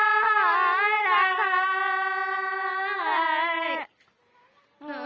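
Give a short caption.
A woman singing in the Nepali thadi bhaka folk style.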